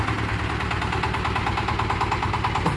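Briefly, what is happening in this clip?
Single-cylinder diesel engine of a self-propelled mobile bandsaw vehicle running steadily, with a fast, even knocking beat.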